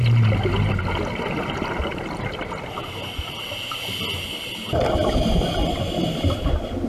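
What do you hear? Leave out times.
A scuba diver's regulator breathing underwater in slow cycles: each breath hisses through the regulator.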